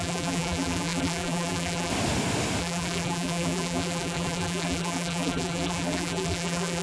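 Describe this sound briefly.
Water pouring over a low weir and churning white over rocks below: a steady, even rush that does not change.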